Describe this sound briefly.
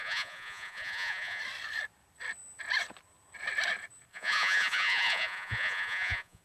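Redcat Barrage Gen2 micro RC crawler's small electric motor and gearbox whining in short stop-start bursts of throttle as it climbs over rocks.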